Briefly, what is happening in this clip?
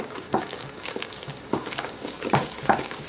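Wooden spoon stirring thick mashed potato in a stainless steel pot.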